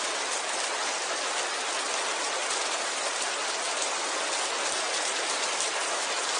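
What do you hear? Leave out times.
Steady rain: an even hiss of countless drops falling, holding the same level throughout.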